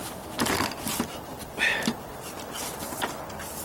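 Scattered knocks, scuffs and a short scrape as the camera is handled and repositioned, with a few footsteps.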